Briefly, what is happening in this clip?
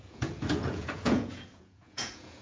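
Hammer tapping on the steel rock shaft of a John Deere 3038e rock shaft valve manifold to drive it back down into a housing where it is stuck hard.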